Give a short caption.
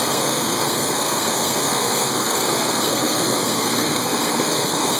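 Fountain water jets splashing steadily, heard close to a tall central column and the arcing jets falling around it.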